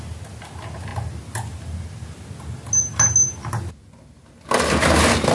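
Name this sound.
plastic parts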